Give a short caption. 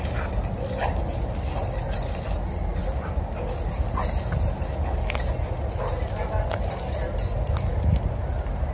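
Two dogs playing rough on asphalt, with scattered clicks and scuffs of paws and claws over a steady low rumble.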